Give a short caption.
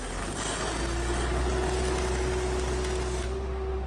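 A 7018 stick electrode burning at 800 amps.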